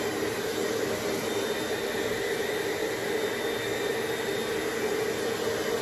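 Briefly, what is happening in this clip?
A machine running with a steady whirring hum, even and unchanging throughout.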